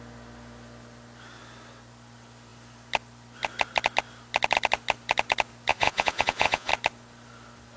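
A rapid, irregular series of sharp clicks, about two dozen in four seconds, starting about three seconds in, over a low steady hum.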